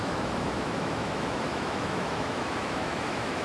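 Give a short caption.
Ocean surf breaking and washing ashore: a steady rush of wave noise whose tone shifts slightly a couple of times.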